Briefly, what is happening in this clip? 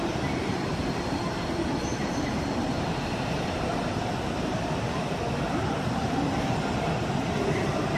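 Steady ambient hum of a large, busy railway station hall, a blend of crowd noise and train sounds with no single standout event.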